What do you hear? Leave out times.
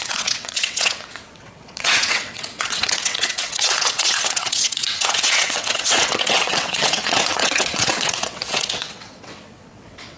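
Shiny foil wrapper of a trading-card pack crinkling as it is torn open and the cards are pulled out.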